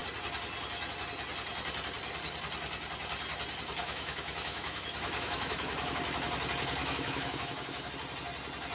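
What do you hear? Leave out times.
Diesel engine running steadily, driving a bandsaw as its blade cuts lengthwise through a log.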